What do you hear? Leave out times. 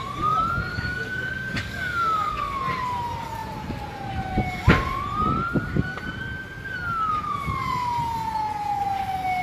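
Siren wailing in a slow repeating cycle.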